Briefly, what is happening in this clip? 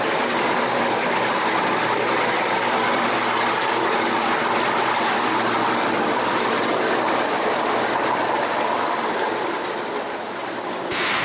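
Prewar Marx tinplate toy trains running on three-rail metal track.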